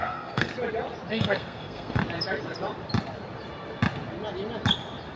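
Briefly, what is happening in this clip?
A basketball bouncing repeatedly on a hard court, a series of short irregular thuds, with players' voices calling out in the background.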